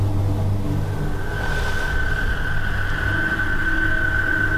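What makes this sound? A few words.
falling object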